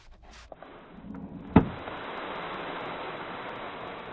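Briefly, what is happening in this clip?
Plastic toy dump truck's tipper body clicking as it is raised.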